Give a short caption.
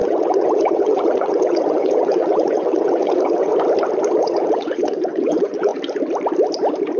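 Air bubbles bubbling steadily in an aquarium fish tank: a dense, even crackle of small bubbles with no pauses.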